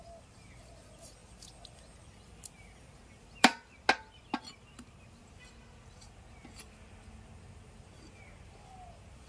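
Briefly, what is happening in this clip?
Knife chopping Indian mackerel against a wooden stump chopping block.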